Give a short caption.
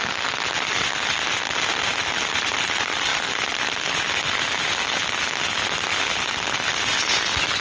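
Steady rain falling on floodwater: an even hiss dotted with many sharp ticks of single drops.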